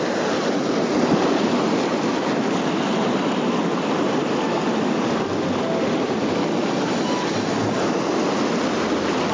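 Sea surf breaking and washing over shore rocks, a steady rush of waves.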